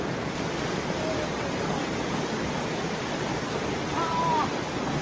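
Steady rush of a rocky mountain stream cascading over boulders, with a person's short shout near the end.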